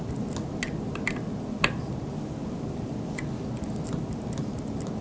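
Light scattered clicks of small metal hardware on a bicycle V-brake as its tension adjustment screw is worked with a hand tool, one sharper click a little under two seconds in, over a low steady room hum.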